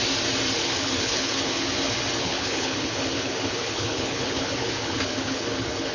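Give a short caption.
Chopped onion, celery and bell pepper hitting a hot frying pan of bacon grease.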